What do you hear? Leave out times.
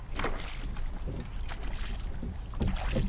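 Water slapping and sloshing against a plastic fishing kayak's hull, with low wind rumble and irregular small knocks from the boat and gear being moved while a fish is fought on rod and reel.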